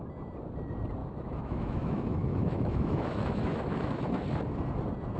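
Wind noise from the airflow of paraglider flight buffeting the camera's microphone, a loud low blustering hiss that swells and dips, growing louder about a second in.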